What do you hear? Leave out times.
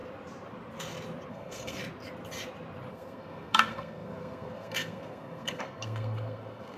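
Slate pencils being scraped with a small metal blade: irregular short rasping strokes as the blade shaves the soft slate, with an occasional sharp click.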